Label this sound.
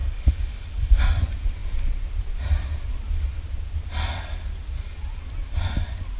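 breathing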